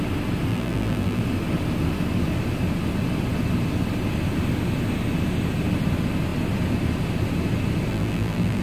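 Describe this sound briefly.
A steady, unchanging low rumble, like a distant engine or traffic drone, with a faint high steady tone above it.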